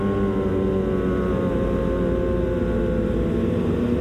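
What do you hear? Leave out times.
Sport motorcycle engine running at low road speed, heard from the rider's seat, with a steady engine note.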